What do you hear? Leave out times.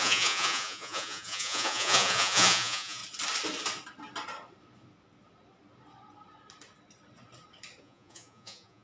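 Handling noise from a PC power supply being readied for fitting: dense crinkling and rustling with sharp knocks and clicks.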